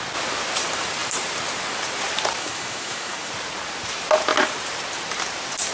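Sharp knocks and clinks of a cleaver, a basket of greens and a metal plate being set down on a wooden table. There are a couple of light ticks about half a second in, two knocks close together about four seconds in, and a bright clink near the end.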